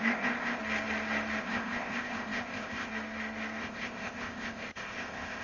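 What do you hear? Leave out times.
Electric countertop blender running steadily at high speed, whirling eggs, sugar and oil into a liquid batter in its glass jar.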